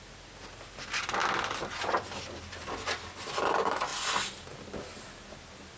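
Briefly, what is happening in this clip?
A page of a hardback book turned by hand.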